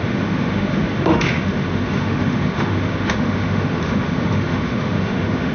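A glass olive-oil bottle set down on the kitchen counter with one sharp knock about a second in, then a few faint soft ticks as hands rub the oil into chicken breasts on a cutting board, over a steady low hum.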